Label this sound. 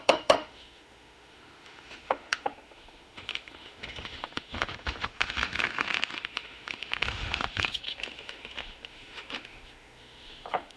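punch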